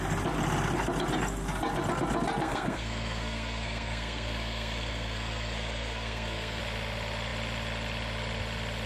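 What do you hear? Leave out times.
Compact excavator's diesel engine running steadily.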